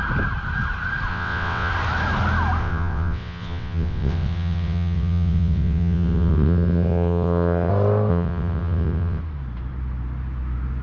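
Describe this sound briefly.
Subaru WRX's turbocharged flat-four (boxer) engine through an aftermarket ETS cat-back exhaust in a drive-by: the car rushes past.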